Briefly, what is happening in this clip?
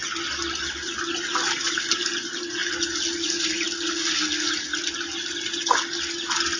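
Water gushing from a plastic pipe into a shallow concrete tank, a steady splashing rush.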